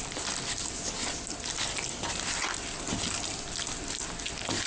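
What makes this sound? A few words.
clicks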